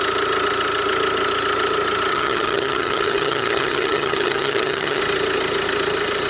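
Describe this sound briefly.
Kia Ceed CRDi diesel engine idling with its ribbed accessory belt running, a steady loud rushing noise and high squealing from the belt's idler pulley, whose bearing is worn.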